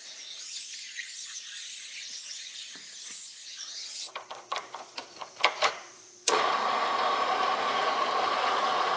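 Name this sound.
drill press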